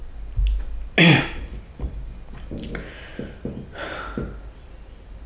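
A man coughs once, briefly and sharply, about half a second in, followed by soft breathing and a faint click.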